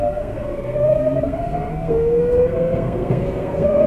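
Tokyu 7700-series electric train heard from the front cab while moving. The VVVF inverter traction motors whine in several tones that climb slowly in pitch, with a new tone stepping in about two seconds in, as the train gathers speed. Rumbling running noise lies underneath.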